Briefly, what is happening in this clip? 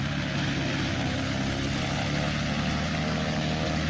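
Embraer EMB-720D Minuano (Piper PA-32 Cherokee Six) taxiing on grass, heard from outside: a steady drone of its six-cylinder piston engine and propeller.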